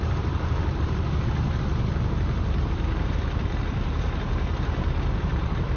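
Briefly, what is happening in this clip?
Single piston engine and propeller of a PJC-2 Harlow heard from inside its cockpit, running steadily at a low-power taxi.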